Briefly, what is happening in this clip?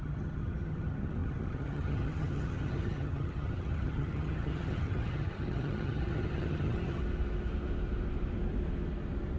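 Car driving along a road: steady engine and tyre rumble.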